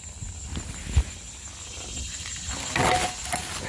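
Dry brush and twigs rustling and crackling as a rusty metal cylinder with a coil spring attached is moved out of the undergrowth, the handling noises loudest about three seconds in, after a mostly quiet start with one soft low thump.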